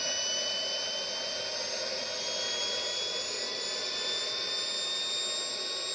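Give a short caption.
Small hobby jet turbine running on hydrogen gas, with a steady hiss and a high whine that slowly climbs in pitch as the turbine spools.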